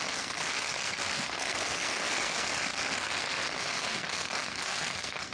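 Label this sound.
firework fountain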